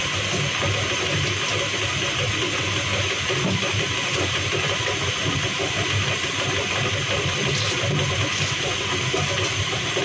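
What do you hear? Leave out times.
A lidded saucepan of beef-and-carrot soup bubbling on a gas burner, a steady hiss with a few faint ticks.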